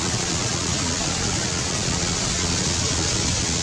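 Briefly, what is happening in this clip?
Steady, even hiss with no distinct events.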